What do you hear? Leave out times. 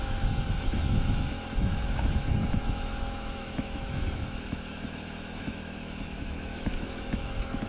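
Honda Ruckus scooter's 49 cc single-cylinder four-stroke engine running steadily, with wind buffeting the microphone.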